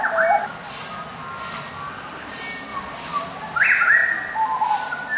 Morning birdsong recorded on a ZOOM H5 & Azden SMZ-30 at 06:30 in April (Autumn in south-eastern Queensland)